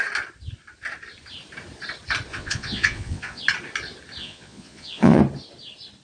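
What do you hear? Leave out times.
Wire grill basket and a spring-loaded wooden rat trap handled on stone paving while the trap is being set.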